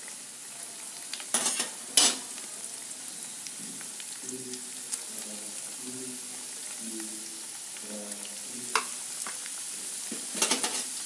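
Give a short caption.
Tempe pieces coated in shredded wonton skin deep-frying in hot oil in a pan, a steady sizzle.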